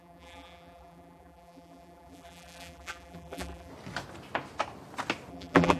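A door being handled and pulled shut: a run of clicks and knocks from the handle and latch, then a heavy thud as the door closes, about five and a half seconds in.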